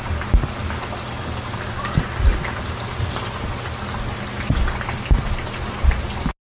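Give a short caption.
Chicken and potato chips deep-frying in a pan of hot oil: a steady sizzle and bubbling, with a few sharp clicks of a metal slotted skimmer against the pan.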